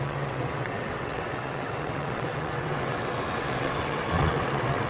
Soundscapes > Urban
A City of Whitehorse municipal garbage truck moves down a residential street in Riverdale, picking up and emptying compost carts with its mechanical arm. Recorded from second-floor window on handheld Zoom H2n in 30-degree stereo mode.